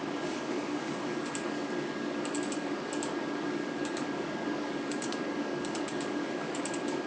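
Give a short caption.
Keys clicking on a wireless keyboard in quick, irregular runs.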